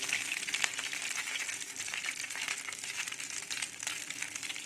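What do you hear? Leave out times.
Batter-coated stuffed pointed gourds (potol) sizzling in hot oil in a wok.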